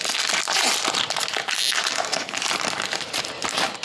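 Foil wrapper of a hockey trading-card pack crinkling as it is opened and pulled off the cards: a dense run of irregular crackles.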